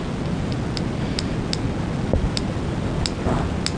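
Light, faint metallic clicks of a small scoop tapping against the metal weighing pan of an AWS Gemini-20 milligram scale as powder is added a little at a time; about eight scattered ticks, with one duller, louder knock a little past the middle.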